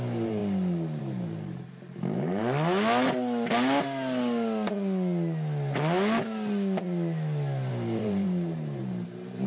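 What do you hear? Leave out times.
A straight-piped Mazda RX-8's twin-rotor Wankel engine is revved again and again, the pitch rising and falling with each blip.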